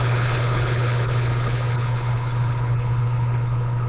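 A long, slow breath blown out in a breathing exercise: a steady breathy hiss that fades away near the end.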